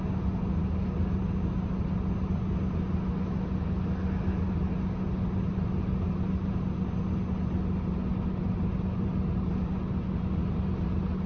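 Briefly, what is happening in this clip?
Inside an Agora Line city bus with a Voith automatic gearbox.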